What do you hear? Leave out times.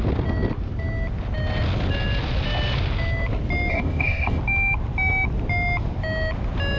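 Paragliding variometer's climb tone.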